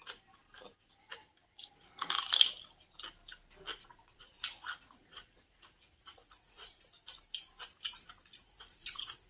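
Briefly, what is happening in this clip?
Close-up chewing of raw cucumber.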